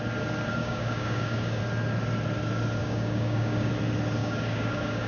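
Police water cannon truck running close by: a steady loud mechanical noise with a constant high whine over it.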